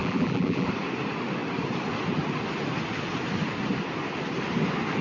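A steady rushing, rumbling noise without tone or rhythm, starting just after a brief silence and dropping to a lower level near the end.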